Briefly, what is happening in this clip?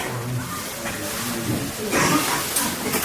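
Indistinct voices of people in a hall, faint under steady room noise.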